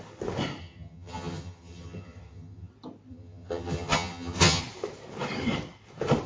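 Swishes and snaps of a karate gi and the slaps of bare feet on the dojo mats as a kata is performed, about eight quick, sharp bursts, the loudest a little over halfway through.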